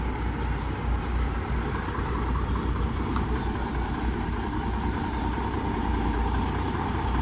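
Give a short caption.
Cummins N14 Celect Plus diesel engine of an International Paystar 5600 dump truck running as the truck is manoeuvred, getting gradually louder, with a few short sharp sounds.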